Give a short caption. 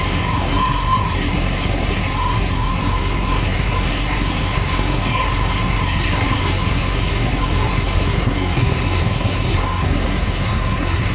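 Vehicle engine running steadily with a low hum, heard from inside the cabin as it drives a winding hill road.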